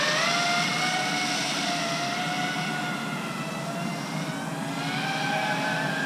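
FPV freestyle quadcopter's brushless motors whining with the throttle. The pitch climbs sharply out of a dip at the start, holds fairly level, then rises again near the end.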